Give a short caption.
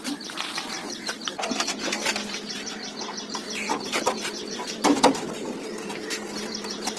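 Stick (arc) welding on the steel shell of a concrete mixer drum: the arc crackles and sputters, stopping and restarting several times as beads are laid along the patch seams, over a steady low hum.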